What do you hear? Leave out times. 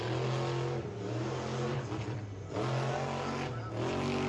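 Pro-class tuff truck engines revving hard under throttle as the trucks race on dirt, pitch climbing and falling repeatedly.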